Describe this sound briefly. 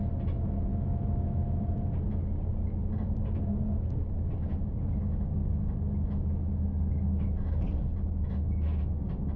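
Cabin noise inside a city bus under way: a steady low drone of engine and road, with many short rattles and clicks from the interior.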